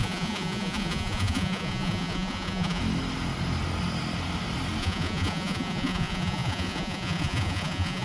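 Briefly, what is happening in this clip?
de Havilland Canada DHC-6 Twin Otter's two Pratt & Whitney PT6A turboprop engines idling with the propellers turning: a steady propeller drone under a constant high turbine whine.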